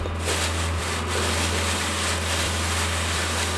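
Gloved hands rubbing dry carrot seed heads and chaff across the wire mesh of a coarse sieve: a faint, steady scratchy rasp, over a low steady hum.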